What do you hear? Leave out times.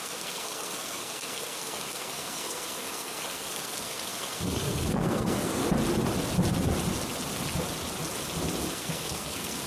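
Heavy rain falling steadily.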